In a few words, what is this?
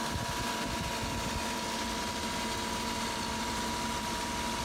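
truck engine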